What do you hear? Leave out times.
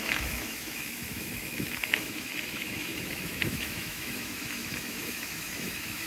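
Bicycle rolling along a paved path: a steady rush of tyre and wind noise with scattered rattling clicks.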